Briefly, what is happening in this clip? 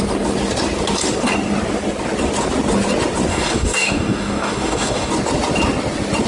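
Small electric coconut grater running with a steady hum and a scratchy grinding as a coconut half is pressed against its spinning scraper. A few sharp clicks come through.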